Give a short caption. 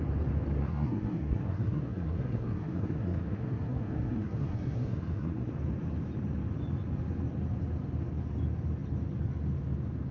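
Scania K94 bus's rear-mounted five-cylinder inline diesel engine running under load as the bus drives.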